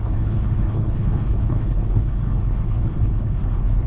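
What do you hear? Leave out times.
Rotax 914 turbocharged four-cylinder engine of a Diamond HK36 TTC Super Dimona motorglider running steadily at low taxi power, a steady low drone heard from inside the cockpit.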